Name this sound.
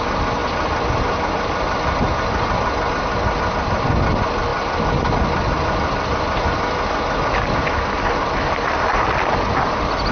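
car engine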